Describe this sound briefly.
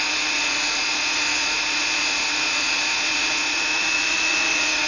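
Handheld rotary tool spinning a compound-loaded cotton polishing bob against the edge of a stainless steel watch case, a steady high motor whine.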